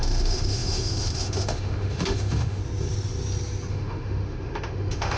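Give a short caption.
A heavy conventional rod and reel being worked against a hooked fish: a few sharp knocks and clicks and some faint hiss over a low, steady rumble.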